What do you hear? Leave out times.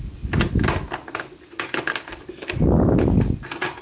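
Red plastic screw cap being twisted onto a bottle by hand: irregular small clicks as the cap's threads catch, with a few muffled low thumps of the bottle being handled.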